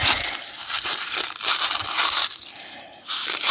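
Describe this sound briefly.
Dry husks being torn and peeled by hand off a small ear of popcorn maize, crackling and rustling in several short spurts.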